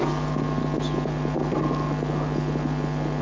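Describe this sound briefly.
Steady low electrical hum with scattered small clicks and crackles.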